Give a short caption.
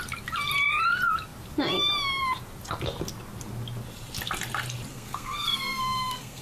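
Young kitten mewing again and again while being bathed, short high cries that rise and fall.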